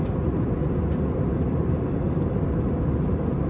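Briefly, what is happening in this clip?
Steady cabin noise inside an Airbus A319 airliner: an even, low rush of engine and airflow noise with no breaks.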